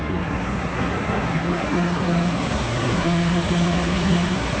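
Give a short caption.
TEMU2000 Puyuma tilting electric multiple unit rolling slowly into the platform.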